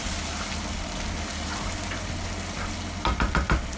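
Tomato stew base frying and sizzling steadily in oil in a pan. A little over three seconds in come four quick, sharp knocks.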